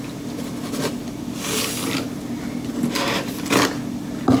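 Salt sprinkled from a canister over a pot in a few short, hissing bursts, then a sharp knock near the end as the canister is put down.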